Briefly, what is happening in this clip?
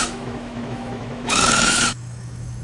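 Electric rug-tufting gun punching yarn into backing cloth in many stop-start bursts: first a quick string of very short pulses.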